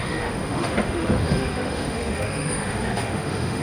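Steady city street background noise, a low rumble with faint distant voices.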